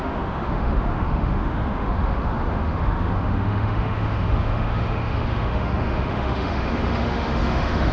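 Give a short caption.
Highway traffic passing close by.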